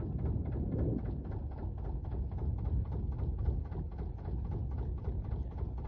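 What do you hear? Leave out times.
Small boat's outboard motor running steadily at low speed, a fast even pulsing over a deep rumble.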